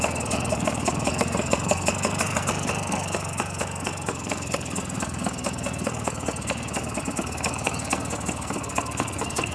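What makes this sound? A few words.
motorcycle engine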